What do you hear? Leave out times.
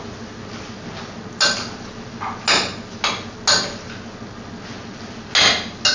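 A utensil clinking and knocking against a glass mixing bowl while a wet batter of grated courgette and carrot is stirred: a string of sharp, unevenly spaced strikes.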